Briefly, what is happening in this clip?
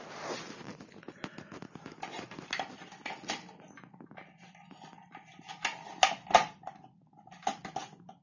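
Irregular light clicks, taps and rustles of handling: a mains plug and its cord being handled and pushed into a plastic power strip.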